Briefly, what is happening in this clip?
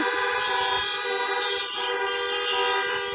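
Many car horns sounding together, several pitches overlapping in one held, near-continuous honk, with brief dips where some horns let off.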